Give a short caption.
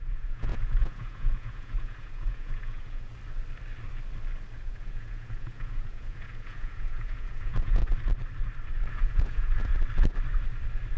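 Mountain bike rolling over rocky dirt singletrack: a steady rumble of wind on the microphone, with scattered knocks and clatter as the tyres and bike hit rocks and bumps.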